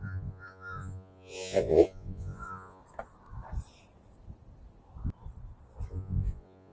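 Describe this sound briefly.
A bird calling outdoors: a quick run of short notes.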